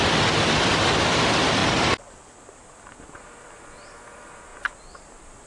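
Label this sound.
forest ambience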